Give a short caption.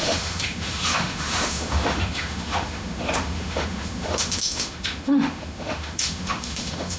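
Close-up eating sounds: a person chewing crisp fresh lettuce and spicy snail salad, with wet mouth sounds and irregular sharp clicks and crackles.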